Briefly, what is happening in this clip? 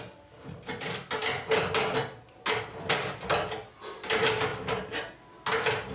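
Adjustable wrench working the inlet nut on a steel gas stove: a quick, uneven series of metallic clicks and knocks as the jaws are set and reset on the nut and tap the stove body, which rings with a low note.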